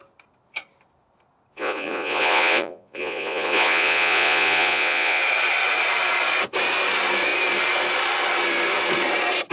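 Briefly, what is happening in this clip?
Reciprocating saw cutting through a steel front frame rail.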